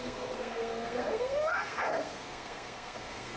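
A toddler's wordless vocalization: a drawn-out whining sound that holds steady for about a second, then slides upward in pitch and breaks off about halfway through.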